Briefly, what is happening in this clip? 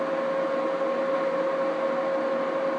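Steady machine hum with a constant mid-pitched tone over an even rushing noise, like an appliance or fan motor running.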